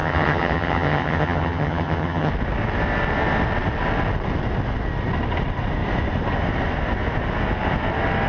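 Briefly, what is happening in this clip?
Caterham R500 engine pulling hard at speed, its revs climbing and dropping again several times as it shifts gear, over a loud, steady rush of wind and road noise.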